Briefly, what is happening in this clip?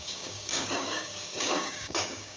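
Perforated steel ladle stirring and scraping thick masala in an aluminium pressure cooker.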